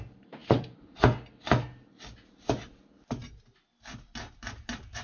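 Cleaver chopping tomatoes on a plastic cutting board. Single sharp knocks come about every half second, then after a short break a quicker run of chops, about six a second.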